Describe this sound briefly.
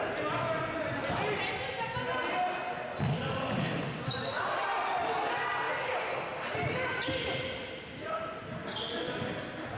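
Many players' voices and shouts echoing in a large sports hall, with balls bouncing and thudding on the floor now and then.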